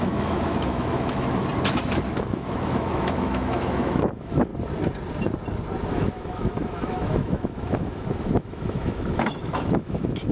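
Fishing boat's engine-driven deck winch running with a steady mechanical drone. About three and a half seconds in it cuts off suddenly to wind and sea noise with scattered knocks.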